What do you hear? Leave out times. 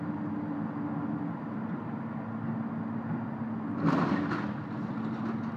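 Excavator's diesel engine running steadily during house demolition.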